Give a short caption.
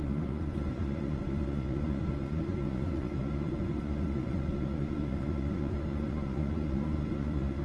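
Cabin noise of a Boeing 737-800 taxiing, heard from a window seat over the wing: its CFM56-7B engines run at low taxi thrust. There is a steady, even rumble with a thin steady whine above it.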